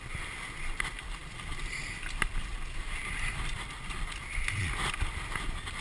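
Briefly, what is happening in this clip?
Mountain bike ridden over dirt singletrack: continuous tyre and trail noise with the bike rattling and clicking over bumps, and some wind on the microphone.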